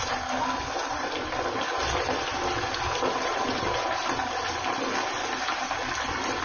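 Sabudana vadas deep-frying in hot oil: a steady sizzle with fine crackling as more balls are slipped into the oil. There is a brief light tap near the end.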